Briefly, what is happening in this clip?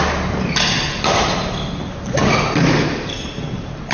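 Badminton rackets hitting the shuttlecock at irregular intervals during rallies, mixed with players' shoes squeaking and thudding on a wooden court floor, in an echoing hall.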